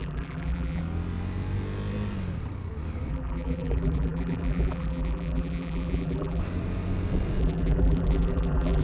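Motorcycle engine accelerating from low speed, its pitch rising, falling back at a gear change about two seconds in, then climbing again. Wind rushes over the handlebar-mounted phone, and the engine and wind grow louder as the bike gathers speed.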